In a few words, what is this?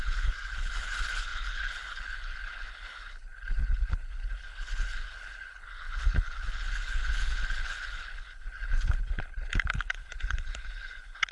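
wind noise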